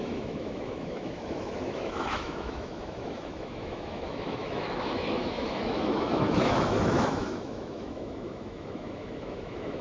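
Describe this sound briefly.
Surf breaking and washing up the shore in a steady rush.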